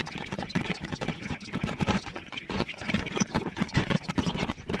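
Metal hand scraper scraping old paint off a wooden stair, a quick uneven run of short scratching strokes.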